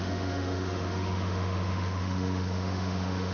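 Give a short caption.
A small engine running steadily at one constant speed, with the scrape of a metal landscape rake through loose crushed-stone base.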